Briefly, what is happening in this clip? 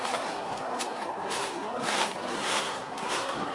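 Steady outdoor background noise with no words.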